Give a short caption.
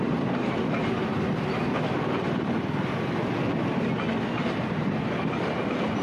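Long string of LHB express passenger coaches rolling past at low speed, their wheels clicking steadily over rail joints and points.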